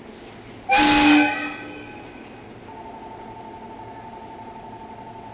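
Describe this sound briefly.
211-series electric train sounding one short, loud horn blast while standing at the platform, the signal that it is about to depart.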